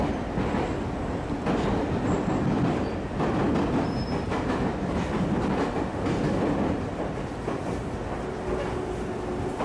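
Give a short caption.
A JR 209 series 3100 electric train with a GTO-VVVF drive and MT68 traction motors, heard from inside the car: wheels rumbling and clicking over the rails.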